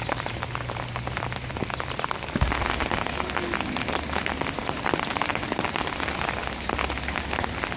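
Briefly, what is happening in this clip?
Rain falling.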